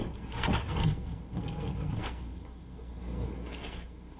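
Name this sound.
aluminium foil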